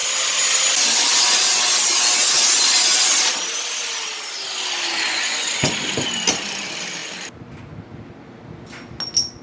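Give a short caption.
Angle grinder with a thin cut-off wheel cutting through steel plate.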